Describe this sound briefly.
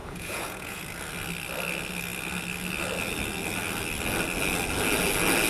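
Mountain bike rolling along a dirt trail: tyre rumble and wind noise on the camera.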